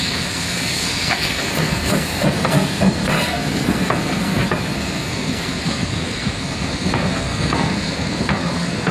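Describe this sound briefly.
Steam locomotive working along the line: a continuous hiss of steam over a steady low rumble, with frequent clanks and knocks.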